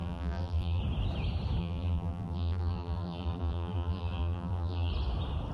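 Woodland songbirds singing, a run of short, high, repeated phrases following one another with little pause, over a faint low background rumble.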